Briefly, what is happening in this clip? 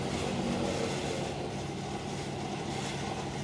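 Foam generator for lightweight concrete bricks running steadily, a constant machine hum under a hiss of air as foam streams from its outlet.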